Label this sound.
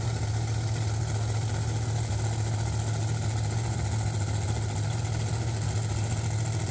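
race car engine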